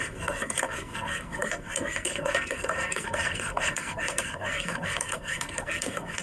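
A metal teaspoon stirring coffee in a ceramic cup, with many quick, irregular clinks and scrapes against the cup's sides.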